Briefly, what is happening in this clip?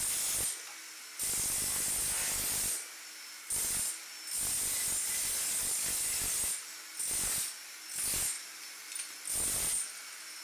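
Power chipping hammer with a vacuum dust shroud chiseling floor tile and thinset loose.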